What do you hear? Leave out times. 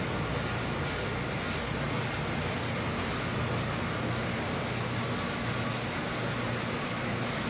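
Banknote printing and sheet-handling machinery running: a steady, even din with a constant low hum.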